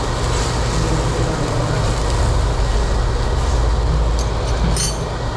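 Steady low rumble and rushing noise of the extraction fan drawing through the duct over the tabletop barbecue grill, with a short clink of a knife against the plate about five seconds in.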